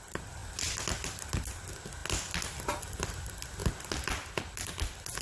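Small fatwood and twig fire crackling in a folding metal twig stove, with irregular sharp pops and snaps.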